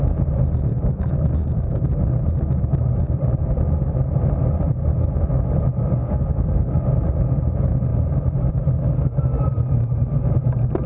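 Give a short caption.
Steady wind rumble on the microphone of a bicycle-mounted camera, from a road bike riding at race speed.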